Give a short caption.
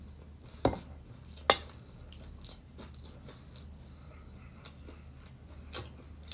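Tableware clinking during a meal: about seven sharp, scattered knocks of a spoon and dishes against a plate and glass bowl, with quiet chewing between them.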